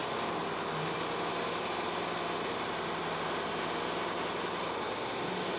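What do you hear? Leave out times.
John Deere farm tractor engine running steadily while its front-end loader scoops and dumps hay, the engine note shifting a few times as the loader works.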